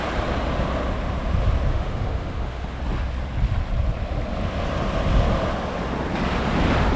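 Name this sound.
waves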